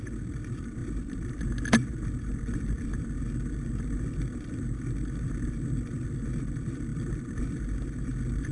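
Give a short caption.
Steady low rumble of a bicycle rolling over a rough, snow-covered field track, heard from the bike itself, mixed with wind on the microphone.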